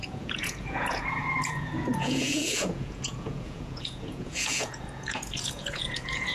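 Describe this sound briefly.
A child eating black bean noodles.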